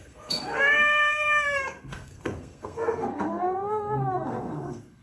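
Domestic cat yowling angrily while held down for a claw trim: two long drawn-out yowls, each rising then falling in pitch, the first louder.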